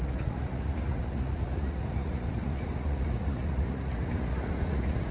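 Steady low rumble of outdoor city background noise, with no distinct event standing out.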